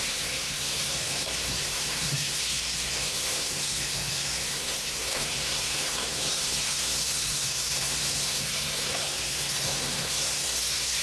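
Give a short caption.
Kitchen faucet running steadily into a stainless steel sink. The stream splashes over hands and puffer fish pieces being rinsed under it.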